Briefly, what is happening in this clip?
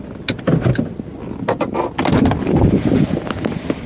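Irregular knocks and clunks of a phone camera being lifted off the car's dashboard and handled.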